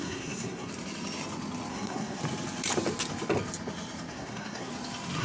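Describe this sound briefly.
Steady background noise from a gardener's power equipment next door.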